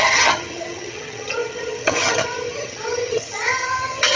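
Steel spoon stirring and scraping raisins frying in hot oil in an aluminium pot, with a couple of sharp clinks of spoon on pot near the end. A high, child-like voice is heard faintly in the background.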